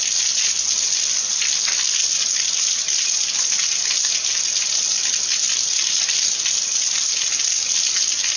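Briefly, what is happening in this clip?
Steady rain falling, a dense, even hiss of countless drops.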